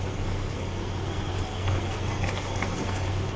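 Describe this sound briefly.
Milk pouring from a can into a hot frying pan of mushrooms in cream sauce, over a low steady hum. A few soft knocks come through.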